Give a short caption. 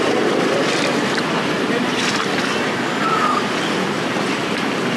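Steady outdoor hiss with a few faint rustles and crackles of a large green leaf being handled by a baby macaque.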